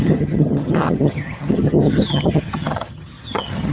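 A bird calling several times, each call a short high whistle falling in pitch, over close rustling and clicking of a motorcycle helmet being handled and lifted.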